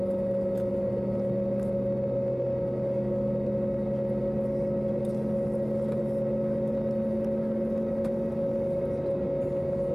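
Steady drone inside an Airbus A320neo cabin from the aircraft's running systems. Several low steady tones sit over an even rumble, and the lowest tones shift slightly in pitch about two seconds in.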